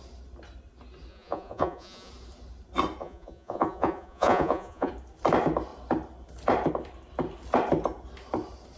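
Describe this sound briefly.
Knife chopping beef liver on a cutting board, the blade knocking on the board. A few scattered knocks come first.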